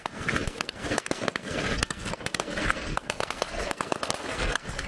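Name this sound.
gunfire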